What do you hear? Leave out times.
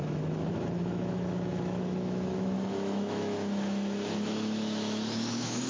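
Light Super Stock pulling tractor's turbocharged diesel engine at full power dragging the sled.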